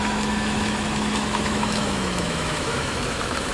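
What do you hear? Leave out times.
Cars driving slowly on a paved street.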